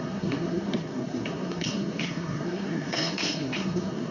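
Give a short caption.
Light clicks and clinks of ripple tank parts being handled and fitted onto the metal stand frame.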